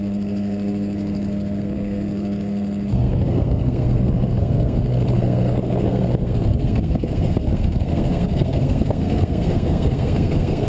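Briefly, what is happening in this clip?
A gyroplane's flat-four Rotax engine and pusher propeller, heard from an onboard camera with wind rushing over the microphone. The engine pitch sags and recovers several times as the throttle is worked on approach and landing.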